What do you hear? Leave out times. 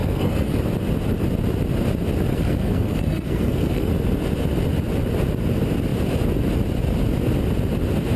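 Steady wind rush on the mount camera's microphone of a motorcycle cruising at road speed, with the bike's engine and tyre noise underneath.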